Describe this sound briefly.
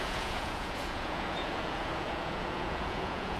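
Scania V8 truck engine pulling away with an empty flatbed trailer and accelerating, its note rising and falling several times as it works through the gears and round a turn.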